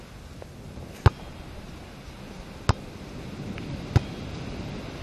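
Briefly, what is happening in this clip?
A beach volleyball being struck by players' hands and forearms during a rally.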